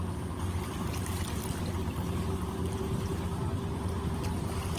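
Boat engine running steadily with an even, low drone.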